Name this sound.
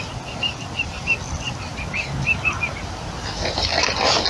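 dry grass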